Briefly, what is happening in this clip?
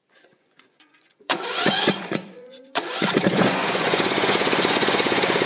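Briggs & Stratton Intek 15.5 HP OHV single-cylinder 500 cc mower engine starting for the first time with no choke.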